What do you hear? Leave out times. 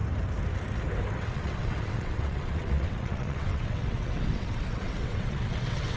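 Wind rumbling on the microphone over the running of a Losi Mini JRXT 1/16-scale RC truck, its brushed electric motor and tyres driving over the ground.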